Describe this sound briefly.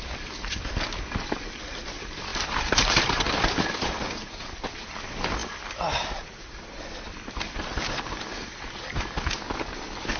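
Mountain bike riding down a dirt forest trail: tyre noise, wind on the microphone and the clatter of the bike over the ground, with many short knocks.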